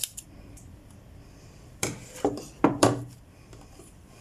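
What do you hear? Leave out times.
Hair scissors snipping through wet hair in a series of short, sharp cuts, coming in small groups, to trim the ends even.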